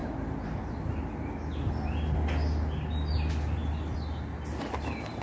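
Ambient sound: scattered bird chirps over a low rumble that swells in the middle and eases off near the end.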